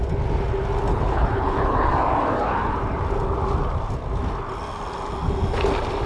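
Wind rushing over a GoPro's microphone while a gravel bike is ridden fast on the road, with a faint steady hum under it. The rush swells about one and a half seconds in, then eases.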